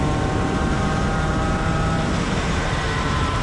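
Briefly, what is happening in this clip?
Racing kart engine heard onboard, revving hard down the straights and dropping in pitch as it brakes for the corners.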